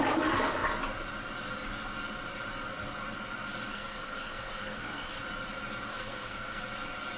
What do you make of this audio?
Sound effects > Objects / House appliances
A toilet flushing.